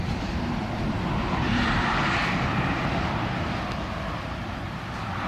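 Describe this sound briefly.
Steady low rumble of traffic, with two vehicles passing by.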